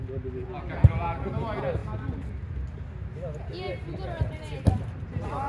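A football being kicked on an artificial-turf pitch: four sharp thuds, the loudest about half a second in, among players' distant shouts.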